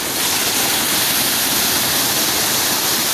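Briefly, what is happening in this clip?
Surf on a sandy beach: small waves breaking and foam washing up and back over the sand, a steady rush that swells and eases several times.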